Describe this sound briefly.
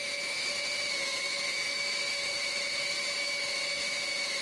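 Happymodel Mobula tiny-whoop FPV drone in flight, its small motors and propellers giving a steady high-pitched whine that holds nearly one pitch with only slight wobbles.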